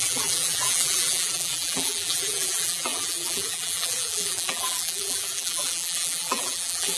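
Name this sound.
frying food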